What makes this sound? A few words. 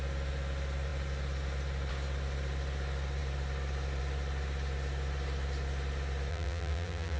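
skid steer engine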